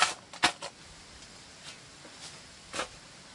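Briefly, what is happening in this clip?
Irregular knocks and scrapes of rocks and dry soil being shifted.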